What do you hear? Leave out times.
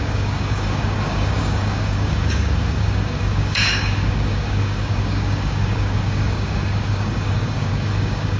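Steady hum of street traffic.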